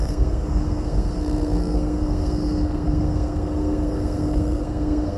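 Distant Airbus A330-300 jet airliner on final approach, heard as a low steady rumble with one steady humming tone running through it.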